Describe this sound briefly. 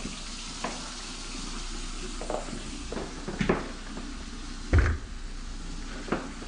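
Cable drain-cleaning machine running a sewer cable into a grease-clogged kitchen drain line, with a steady hiss and a low hum.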